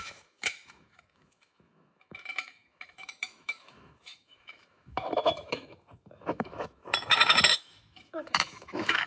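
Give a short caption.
A glass jar clinking and clattering as it is handled, in several short bursts of rattling with quiet gaps between.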